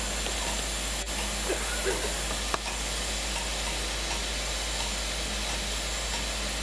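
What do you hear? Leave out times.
LMS Black 5 steam locomotive hissing steadily with escaping steam as it is turned on a turntable.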